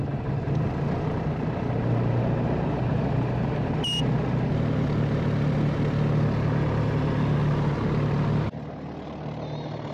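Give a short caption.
Piper PA-28 light aircraft's piston engine starting.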